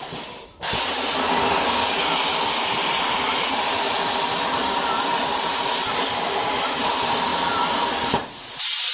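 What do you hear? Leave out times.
Hypertherm Powermax 45 XP plasma torch on a CNC table cutting steel plate.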